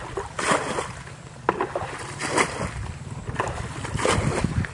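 Dry grass rustling and brushing as someone walks through it, in several short swishes, over a low steady wind rumble on the microphone.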